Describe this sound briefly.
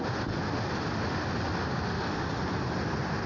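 Loud, steady roar of whitewater pouring down a waterfall and rapids, heard up close from the kayak.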